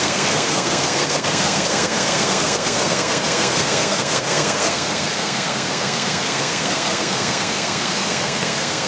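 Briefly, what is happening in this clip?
Waterfall rushing with a steady, heavy roar of water.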